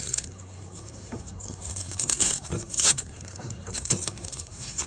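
Hook-and-loop backing of a foam polishing pad being peeled and handled, giving several short, scratchy rasps.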